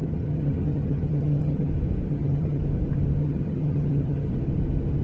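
Steady low rumble of jet airliner engines overhead, with a constant low hum running under it.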